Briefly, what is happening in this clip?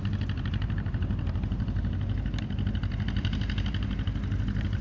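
Mooney M20F's four-cylinder Lycoming engine and propeller running steadily at low taxi power.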